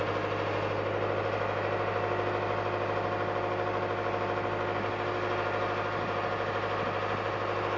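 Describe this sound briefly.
Truck diesel engine running steadily to drive the hydraulics of a truck-mounted loader crane during a lift.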